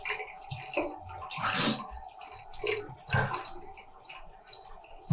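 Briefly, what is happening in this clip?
Water splashing in a bathroom sink, with a string of separate splashes.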